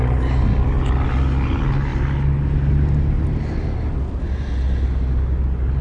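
A steady, low engine hum drones throughout and steps up a little in pitch about one and a half seconds in.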